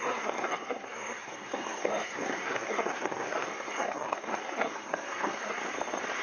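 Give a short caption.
A schooner's mainsail being hoisted by hand: the loose canvas flapping and rustling with a continuous crackle as it luffs in the wind, along with the rigging running up the mast.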